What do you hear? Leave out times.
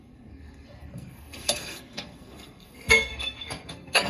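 Irregular sharp metal clanks and clinks, several of them, with ringing, as a tractor's steel-rimmed front wheel is worked onto its hub.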